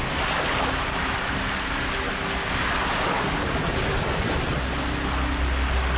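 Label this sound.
ocean waves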